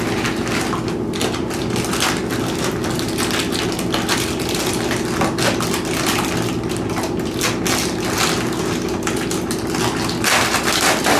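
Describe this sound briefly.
Plastic zip bag and Ritz cracker sleeve crinkling as the crackers are handled and crushed.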